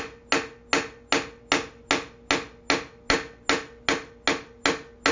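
A hammer striking a spoon bowl on a steel stake in an even rhythm, about two and a half light blows a second, each strike ringing briefly with a steady metallic tone. This is the spoon's bowl being reformed by planishing-style hammering.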